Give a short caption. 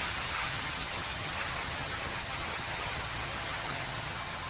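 Steady hiss of wind and sea surf, with wind buffeting the microphone in an uneven low rumble.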